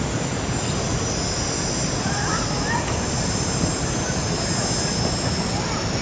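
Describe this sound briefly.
Insect chorus.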